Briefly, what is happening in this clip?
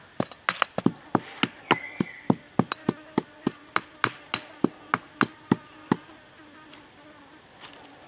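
Pestle pounding herbs and coarse seasoning in a stone mortar.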